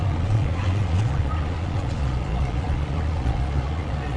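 Steady low motor rumble, with a faint click at the start and another near the end.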